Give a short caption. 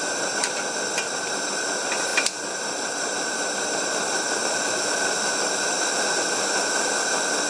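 Coleman pressurized gas lantern burning with a steady hiss, broken a few times by short clicks.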